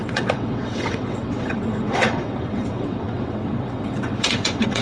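Scattered light clicks and taps of small hard objects, such as phones and plastic cases, being handled on a desk. A louder little cluster of clicks comes about four and a half seconds in.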